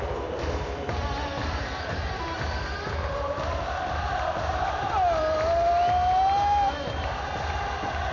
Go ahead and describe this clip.
New York Islanders Score Goal, December 2011
Ambiance as the New York Islanders scored a goal at Nassau Coliseum sometime in December 2011. Recorded with a Zoom H4N.
field-recording, goal, hockey, horn, sports